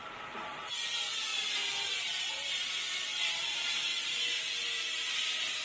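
Vintage belt-driven sawmill saw, powered by a steam traction engine, cutting through timber: a steady high rasping that starts about a second in and stops abruptly at the end, over the steady tones of the running mill.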